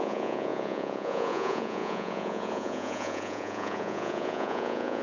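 Diesel engines of two semi-truck tractor units pulling hard as they pass close by, the engine note rising and falling.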